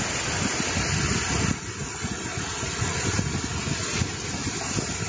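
Small sea waves washing onto a pebble beach, with wind buffeting the microphone in a gusty low rumble.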